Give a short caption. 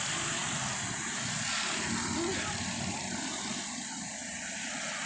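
Steady rushing wind noise buffeting the microphone of a camera carried along on a moving bicycle.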